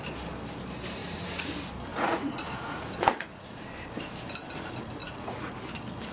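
Bangles on a wrist clinking in many small ticks, with rustling, as hands settle moulded prosthetic breasts into a bra; a sharper knock about three seconds in is the loudest sound.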